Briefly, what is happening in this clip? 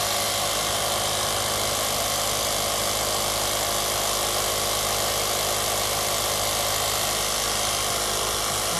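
Handheld 12-volt car vacuum running as an air compressor, its small electric motor buzzing steadily as it pumps air through a hose into an exercise ball.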